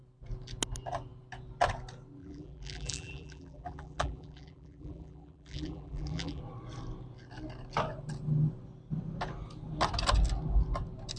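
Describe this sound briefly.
Irregular small clicks, taps and scrapes of a screwdriver and fingers on screws and parts inside an opened HP G4 laptop's plastic base, as internal components are unscrewed and lifted out. A faint steady hum runs underneath.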